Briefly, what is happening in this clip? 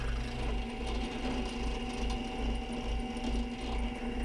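Benchtop drill press running, its small bit cutting a lanyard hole through a taped wooden knife handle with a steady motor hum.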